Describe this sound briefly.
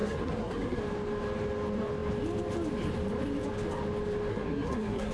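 Electric trolleybus running steadily through a road tunnel, heard from inside the cabin: a constant electric drive whine over steady road rumble.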